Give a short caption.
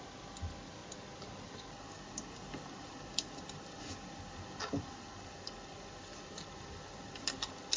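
Small plastic parts clicking and tapping against a diecast toy car's metal body as its clear window glazing and plastic interior are handled and pressed into place by hand. Scattered light clicks.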